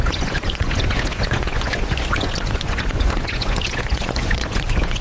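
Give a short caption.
Subliminal audio: many layered affirmation tracks sped up about fifty times, blurred into a dense, steady hiss full of tiny crackles and chirps over a deep rumble.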